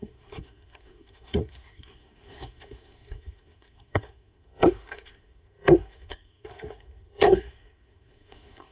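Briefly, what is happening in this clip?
Axe chopping wood.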